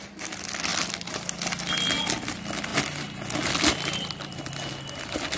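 Plastic courier mailer bag crinkling and rustling as it is handled, in an irregular run of crackles, the sharpest about three and a half seconds in.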